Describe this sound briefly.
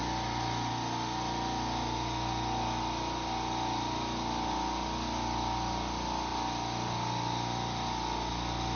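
Steady hum of a supermarket refrigeration compressor rack running: a constant drone made of several steady tones over an even hiss, unchanging in level.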